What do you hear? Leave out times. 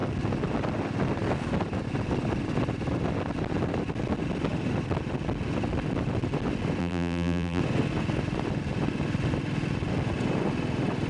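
BSA WM20 military motorcycle's single-cylinder side-valve engine running steadily at road speed, mixed with a steady rush of wind and wet-road noise.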